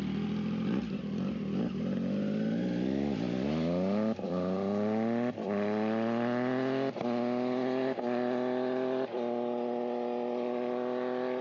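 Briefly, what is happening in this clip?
Triumph Street Triple 765 RS three-cylinder engine through an SC Project full titanium exhaust, accelerating hard through the gears. The revs climb in repeated rising sweeps, each broken off by a quick upshift, with some stretches held at a steady pitch.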